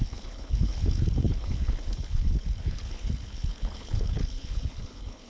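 Mountain bike rolling downhill on a rocky dirt singletrack: a heavy low rumble of tyres and wind on the microphone, with frequent short knocks and rattles as the bike goes over rocks and bumps.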